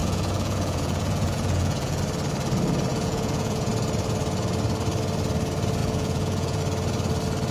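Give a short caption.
Richpeace rotary-head CNC sewing machine stitching at speed: a rapid, steady needle hammering with a motor hum.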